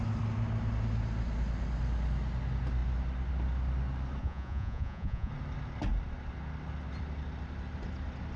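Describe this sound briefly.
Engines of lorries and cars idling in a slow-moving queue, a steady low hum.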